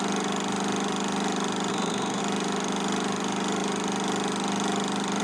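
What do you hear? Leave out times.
Steady machine hum, even and unchanging, made of several pitched tones with the strongest low down.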